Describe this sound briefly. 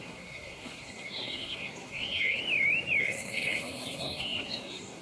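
Small songbirds chirping and singing in short, high phrases over a faint steady background.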